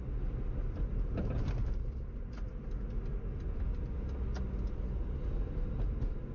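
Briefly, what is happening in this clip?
Car driving on city streets: a steady low rumble of engine and tyre noise, with occasional light clicks and knocks.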